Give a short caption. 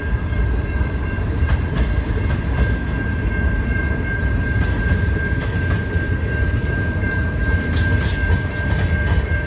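Container wagons of a long freight train rolling past: a steady low rumble of wheels on rail, with scattered faint clicks and a steady high whine over it.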